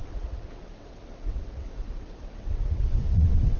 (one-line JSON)
{"title": "Anochecer en el mirador de Amantaní.", "date": "2010-07-08 19:28:00", "latitude": "-15.67", "longitude": "-69.71", "altitude": "4055", "timezone": "America/Lima"}